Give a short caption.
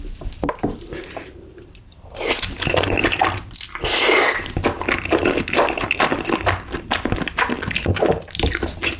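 Close-miked eating sounds from spicy fire noodles coated in cheese sauce, stirred with chopsticks and chewed: dense wet, sticky clicks and squelches.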